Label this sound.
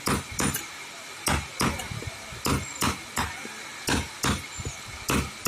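hammer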